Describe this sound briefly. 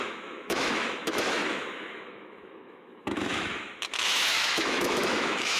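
Consumer firework cakes going off loudly.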